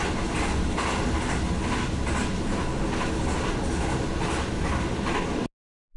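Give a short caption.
Inside a moving Pakistan Railways passenger coach: the steady running noise of the train on the track, with frequent irregular clattering and rattling.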